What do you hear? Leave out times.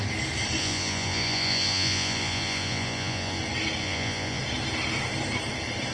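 Dubbed-in recording of a full-size train running past: a steady rumble of wheels on rails, with a few brief high squeals.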